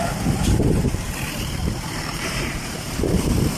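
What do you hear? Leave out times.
Farm tractor engine idling steadily.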